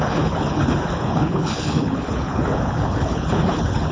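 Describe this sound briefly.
A freight train of covered hopper cars rolling steadily past, with the continuous rumble and rattle of steel wheels on the rails.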